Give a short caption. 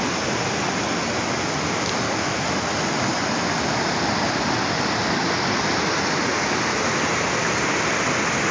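Shallow, rocky river running fast over stones: a steady rush of water.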